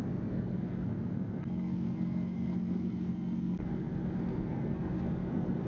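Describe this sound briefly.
Steady road noise and engine hum of a moving car, heard from inside the cabin.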